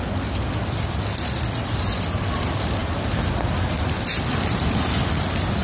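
Wind rumbling on a phone's microphone, with crackle and a single sharp click a little over four seconds in.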